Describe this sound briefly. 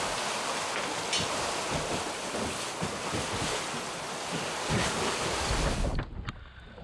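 Heavy rain and strong wind on a sailing catamaran's enclosed cockpit, a dense steady hiss.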